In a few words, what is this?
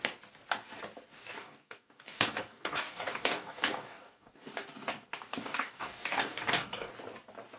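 packing paper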